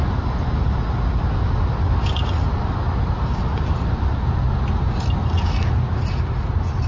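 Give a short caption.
Steady low outdoor rumble.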